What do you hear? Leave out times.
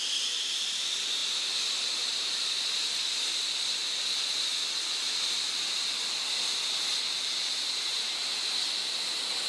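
F-15 Eagle's twin Pratt & Whitney F100 turbofan engines running on the ground: a steady high-pitched turbine whine over a rushing hiss.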